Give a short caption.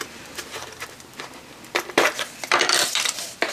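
Handling noise from a spice jar and a plastic measuring spoon as ground black pepper is measured out: a few short rustles and light clicks.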